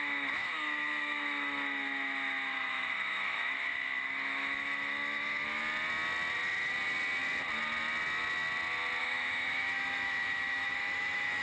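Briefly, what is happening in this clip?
Triumph Daytona 675's three-cylinder engine under hard acceleration at track speed, its note climbing through the gears.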